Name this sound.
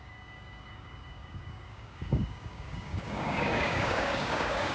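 level crossing bell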